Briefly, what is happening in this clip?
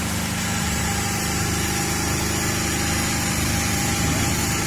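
Off-road race buggy's engine running steadily at idle while the vehicle hangs on its winch cable on a steep slope.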